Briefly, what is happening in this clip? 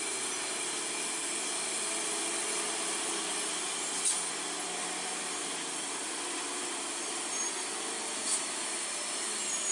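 Heavy trucks' diesel engines running under load as they climb slowly through a steep hairpin bend, a steady mix of engine and road noise.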